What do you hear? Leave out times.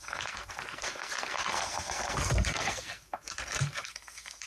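Plastic packaging of a US First Strike Ration being torn open and crinkled, with items being handled out of the pouch. There are a couple of thumps.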